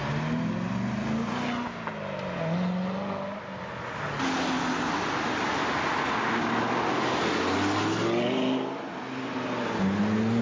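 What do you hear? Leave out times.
Several sports car engines accelerating and revving past one after another, the pitch climbing and dropping with each gear change, among them a Ferrari 458 Speciale's V8. The sound jumps abruptly from one car to the next several times.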